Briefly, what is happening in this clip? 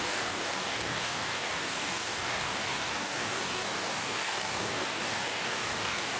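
Heavy rain falling steadily, an even hiss of many drops.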